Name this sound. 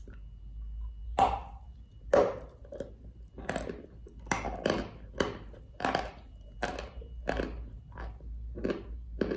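chewing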